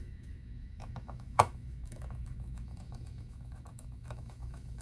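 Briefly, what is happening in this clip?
Irregular small clicks, taps and light scrapes of fingers and a small Torx screwdriver fitting the plastic cooling fan and its screws back into a Mac Mini's aluminium case.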